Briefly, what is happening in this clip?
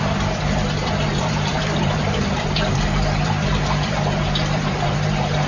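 Aquarium water bubbling and trickling steadily from the tank's aeration and filter flow, with a low steady hum underneath.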